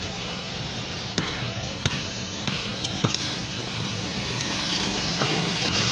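A ball bouncing on a concrete floor: a few sharp, irregularly spaced bounces, over a steady low background hum.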